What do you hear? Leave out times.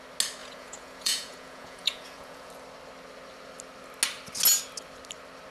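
Eating sounds of roast chicken being eaten with the fingers.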